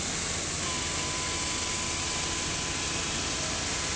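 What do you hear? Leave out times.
Heavy engine of horizontal directional drilling equipment running steadily under a continuous hiss of drilling fluid jetting from the drill head.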